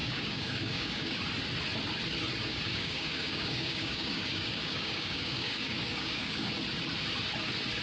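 Shower water running in a steady rush, spraying over a leg and foot and splashing into a jacuzzi tub.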